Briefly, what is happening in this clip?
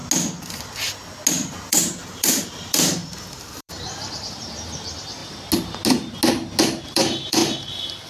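Claw hammer driving nails into the timber boards of a wooden footing formwork box.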